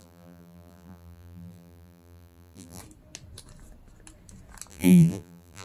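Paper and card being handled and pressed onto a journal page: quiet at first, then a scattering of small clicks and taps from about halfway. Near the end a brief voiced sound from the person, louder than the handling.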